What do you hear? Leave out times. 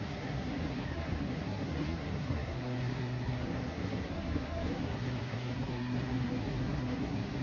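Steady low machinery hum and rumble filling a large factory hall, with no distinct knocks or events.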